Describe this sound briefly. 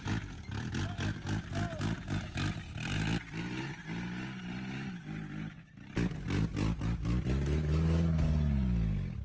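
Nissan Hardbody truck's KA24E four-cylinder engine revving and pulling hard, its pitch rising and falling over several pulls, with a few abrupt breaks. The engine is believed to have a rod knock.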